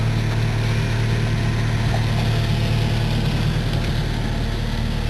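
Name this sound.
engine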